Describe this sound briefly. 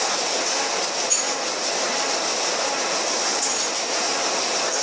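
Paper hardboard laminating line running: a loud, steady mechanical noise from its rollers, conveyor and stacker, with a few brief high squeaks.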